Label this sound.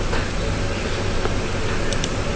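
computer mouse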